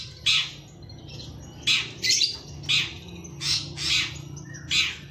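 Long-tailed shrike (cendet) giving a rapid series of harsh, rasping calls, about two a second with a short pause, provoked by rival shrikes caged beside it.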